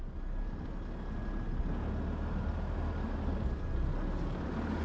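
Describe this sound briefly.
Mazda BT-50 four-wheel-drive ute driving along a dirt track: a steady low rumble of engine and tyres under a haze of road noise.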